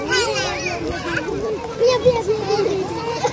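Young children's voices while playing in water: overlapping chatter and high-pitched calls.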